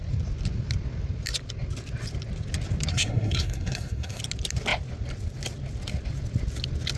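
Irregular metallic clinks and jangles over a steady low rumble.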